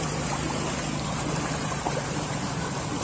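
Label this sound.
flowing water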